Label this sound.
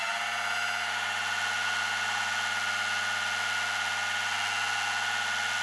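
winch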